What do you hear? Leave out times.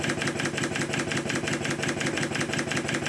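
Stuart triple expansion model engine running slowly and steadily on compressed air at low pressure, a rapid, even beat of its exhausts and valve gear. It is being run in, flooded with oil, to bed its piston rings to the cylinders.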